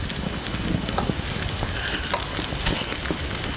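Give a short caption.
A Syrian hamster chewing crisp bok choy close to the microphone: irregular small crackling clicks from the bites, over a steady loud rushing hiss with a faint high whine.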